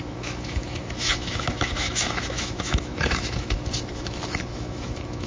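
Pokémon trading cards being handled as they are flipped through one by one, sliding and flicking against each other in a few soft, scattered swishes and taps that die away after about four and a half seconds.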